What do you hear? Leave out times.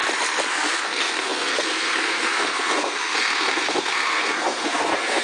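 Quarter midget race cars' small engines running at racing speed as the pack laps a small oval, a steady loud buzz that does not let up.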